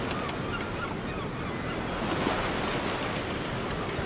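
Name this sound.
surf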